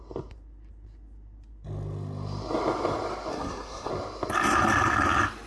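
DeLonghi PrimaDonna Elite's milk carafe starting to froth and dispense milk: a few faint clicks, then about two seconds in a pump hum starts, followed by steam hissing and gurgling through the milk spout, loudest for about a second near the end before easing.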